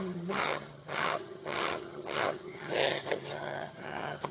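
A child panting hard through the mouth from the burn of spicy instant noodles, quick gasping breaths a little under two a second; a short knock near the end.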